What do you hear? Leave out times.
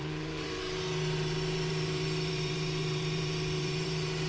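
ECH2O Tec watermaker (seawater desalinator) running: its electric high-pressure pump and feed pump give a steady, even hum. The unit is working properly after its rebuild, with a new high-pressure pump and a new feed pump.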